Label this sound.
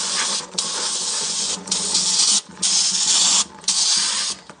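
aerosol spray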